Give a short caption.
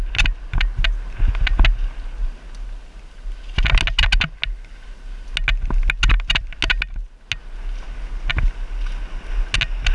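Downhill mountain bike descending a rough dirt trail, heard from a camera mounted on the rider: a steady wind and tyre rumble with frequent sharp clicks and rattles from the bike jolting over bumps, busiest in two long stretches separated by a brief quieter moment.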